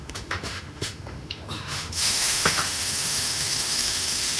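Cooking oil in a wok sizzling, starting suddenly about two seconds in and holding steady after that; before it, a few light clinks.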